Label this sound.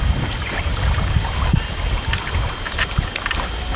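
wind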